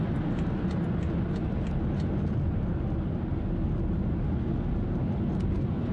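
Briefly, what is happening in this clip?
Steady road noise of a car driving at speed, heard from inside the cabin: a continuous low rumble of tyres and engine, with occasional faint light ticks.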